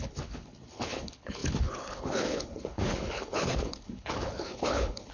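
Breathing and scuffing of a person moving over loose rock rubble inside a lava tube cave: a few soft noisy breaths and scrapes about a second apart.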